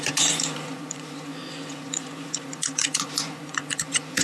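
Computer keyboard being typed on, faint, in short runs of key clicks: a few at the start, a quick run about three seconds in and more near the end.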